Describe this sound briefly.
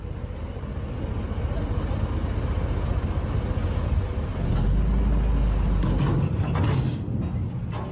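Large mining dump truck's diesel engine running low and heavy as the truck drives up onto a lowboy trailer, with a few sharp metallic knocks along the way.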